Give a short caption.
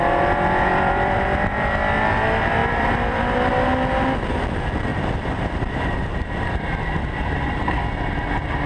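Caterham R500's four-cylinder engine pulling hard at speed.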